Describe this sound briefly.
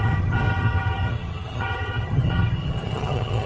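Many car horns honking together in long, overlapping blasts from a moving convoy, with short breaks.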